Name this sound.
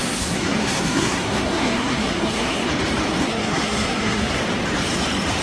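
freight train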